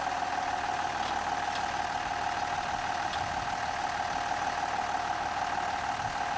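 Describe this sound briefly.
Tractor engine running steadily at idle with a strong steady whine, as its tipping grain hopper is lowered after unloading.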